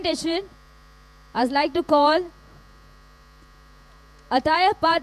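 A steady electrical mains hum runs faintly under everything and is plain in the pauses between three short phrases of a woman speaking into a microphone.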